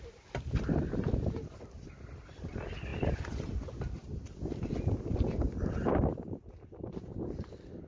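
Phone microphone rubbing and bumping against a quilted jacket while someone climbs down a tractor's metal cab steps, with a louder thump about six seconds in.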